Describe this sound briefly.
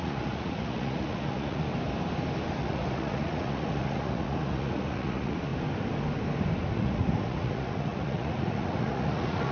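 Airplane jet engines running steadily, with a faint high whine that comes and goes.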